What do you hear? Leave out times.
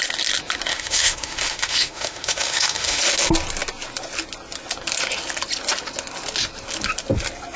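Shiny foil wrapper of a Topps Chrome football card pack being torn open and crinkled in the hands.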